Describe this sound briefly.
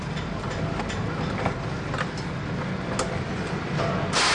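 Flywheel-driven mechanical power press running steadily while it cuts sheet steel into shovel blanks.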